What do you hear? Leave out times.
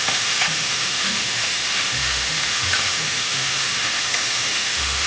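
Julienned carrots stir-fried in oil.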